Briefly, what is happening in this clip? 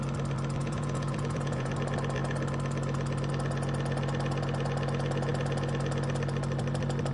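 Peake Engines No. 3 model steam engine with sun-and-planet gearing, running fast on compressed air supplied by a hose: a rapid, even patter of exhaust beats over a steady hum.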